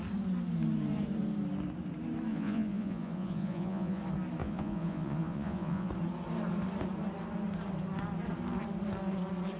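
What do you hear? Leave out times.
A stream of BTCC touring cars, their 2.0-litre turbocharged four-cylinder engines, passing one after another at racing speed. The engines rev up and shift up through the gears again and again, several cars overlapping.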